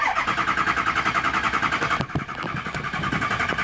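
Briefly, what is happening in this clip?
Ford 6.0 Powerstroke diesel cranking on its starter with a fast, even pulse, turning over without catching. The owner puts this crank-no-start on the engine not building oil pressure after a hot shutdown.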